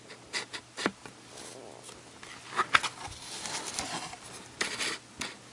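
A book being handled and opened, with soft rustling of its cover and pages and light taps and scrapes, a few louder rustles about two and a half seconds in and again about four and a half seconds in.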